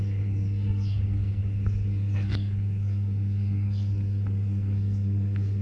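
A steady low electrical hum, with faint, brief high chirps scattered over it.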